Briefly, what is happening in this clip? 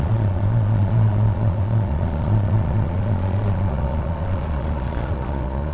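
Ferrari FF's V12 engine idling steadily just after start-up, through its exhaust.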